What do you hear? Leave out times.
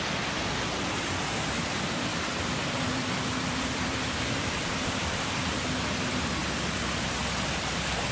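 Water rushing down the cascades of a small rocky creek.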